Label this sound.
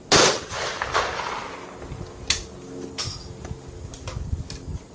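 shotgun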